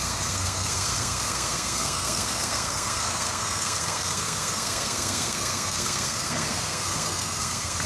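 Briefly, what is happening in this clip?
Heavy rain pouring steadily, with cars passing on the wet road.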